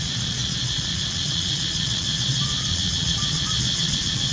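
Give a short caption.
Steady, high-pitched drone of insects in dry forest, over a low steady hum.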